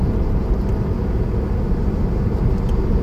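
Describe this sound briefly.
Steady low rumble of a car driving along a road, engine and tyre noise heard from inside the moving car.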